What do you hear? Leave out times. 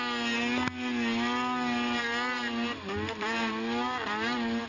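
2009 Arctic Cat M1000 snowmobile's two-stroke twin engine.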